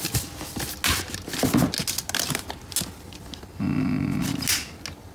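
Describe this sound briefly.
Cardboard product box and tape measure being handled on a table: scattered sharp clicks and knocks.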